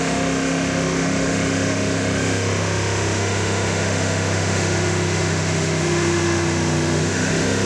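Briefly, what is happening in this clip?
Car burnout.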